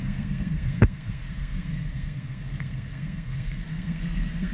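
Steady rush of water and wind as an inflatable banana boat is towed at speed over the sea, with a single sharp knock about a second in.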